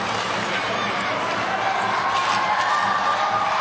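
Steady crowd noise of spectators in an ice arena: an even murmur of many voices with no single sound standing out.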